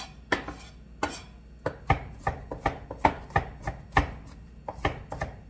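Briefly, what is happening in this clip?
Chef's knife chopping garlic on a wooden cutting board.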